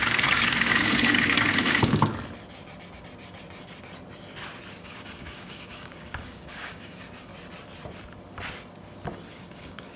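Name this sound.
tap, leather burnishing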